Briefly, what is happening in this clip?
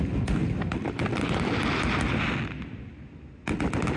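Aerial fireworks bursting.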